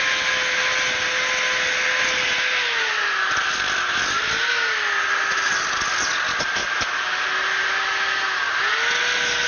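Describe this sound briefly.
DeWalt electric hand disc sander running and sanding a wooden board: a steady motor whine over the rasp of the abrasive on the wood. The whine dips in pitch several times and recovers.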